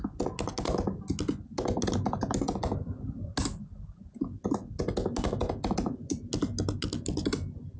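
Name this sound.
keyboard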